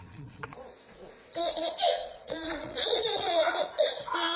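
A baby laughing: a short giggle at the start, then, after a brief lull, a run of high, excited laughs and squeals.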